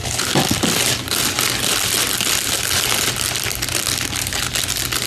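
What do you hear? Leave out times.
Blind-box toy packaging being torn open and unwrapped by hand.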